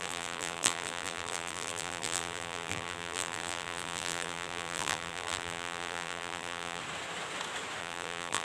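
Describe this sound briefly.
Packaging being handled by hand: scattered crinkles, taps and clicks from plastic parts bags and a small cardboard box.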